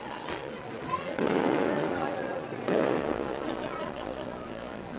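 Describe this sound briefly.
Aerial fireworks shells bursting overhead.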